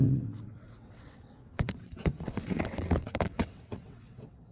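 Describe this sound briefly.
Camera and hand handling noise.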